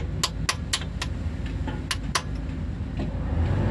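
Hammer striking a steel chisel, sharp metallic blows: a run of five at about four a second, then two more about two seconds in. A low rumble continues underneath.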